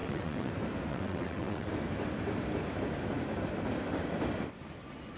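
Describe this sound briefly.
Freight train of enclosed autorack cars rolling past on the track, a steady noise of wheels on rails.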